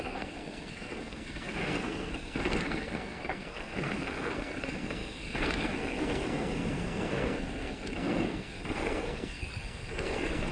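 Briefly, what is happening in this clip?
Mountain bike descending a trail at speed: a steady rush of tyre and wind noise, dropping away briefly a few times.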